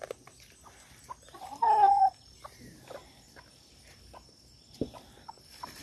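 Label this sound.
chicken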